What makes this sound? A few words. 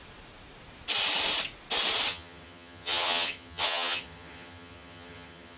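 airbrush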